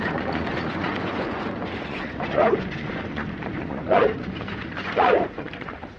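A large dog barking three times, the barks about a second or so apart, over a continuous rushing, crackling noise that fades toward the end.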